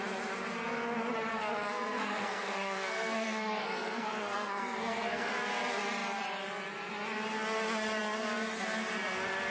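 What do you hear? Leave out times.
Racing kart engines at full race pace, more than one at once, their high-pitched running rising and falling as the karts brake into corners and accelerate out and past.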